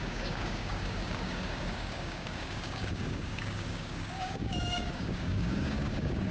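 Minibus engine running as the bus drives past and turns, with a short horn toot about four and a half seconds in.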